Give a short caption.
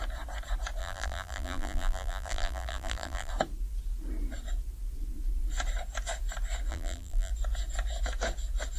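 Alcohol pad scrubbing the plastic keycaps of an HHKB Professional 2 keyboard in quick back-and-forth strokes. The rubbing comes in four spells.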